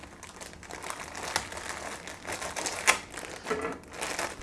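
Plastic produce bag crinkling and rustling as vegetables are handled, with a few sharp taps in between, the loudest about three seconds in.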